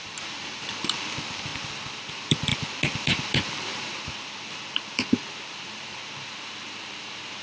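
Computer keyboard keystrokes and mouse clicks: scattered sharp clicks, with a short run of louder ones about two and a half seconds in.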